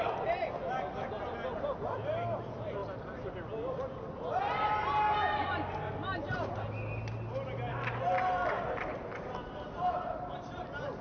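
Calls and chatter of players and spectators during an indoor soccer game, with one loud call about four and a half seconds in. A low steady hum runs through the middle.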